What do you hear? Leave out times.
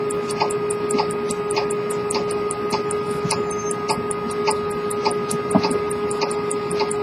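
Swiss quarter-repeater pocket watch ticking: a fast, even run of faint ticks, over a faint steady hum.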